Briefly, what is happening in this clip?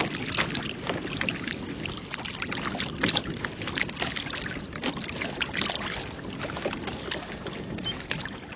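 Water lapping and splashing against a kayak's hull, with small splashes from a striped bass held by the jaw in the water alongside while it is revived before release.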